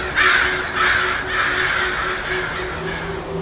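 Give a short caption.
Crow cawing.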